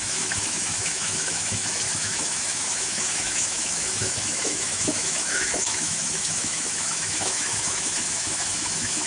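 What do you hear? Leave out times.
Chopped tomatoes cooking in oil in a pan on the stove: a steady sizzling hiss.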